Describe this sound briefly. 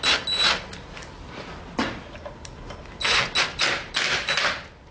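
Cordless drill-driver running in several short bursts with rapid, even clicking, driving bolts through a steel mounting plate into a portable bandsaw's housing.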